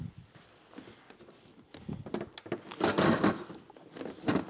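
Hands pressing and working a plastic LED trunk light strip onto a motorcycle trunk lid: a few scuffs and knocks of fingers on plastic, the loudest about three seconds in.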